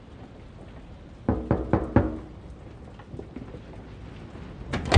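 A quick run of about five knocks on a door, a little over a second in. Near the end comes a loud clap of thunder, with rain.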